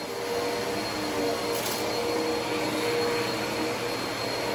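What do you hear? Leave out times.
Two upright bagless vacuum cleaners running together on carpet: a steady motor drone with two whining tones.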